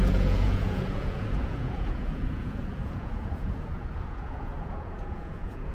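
A London black cab's engine passing close by on the road and fading away over the first couple of seconds, then a steady low rumble of traffic.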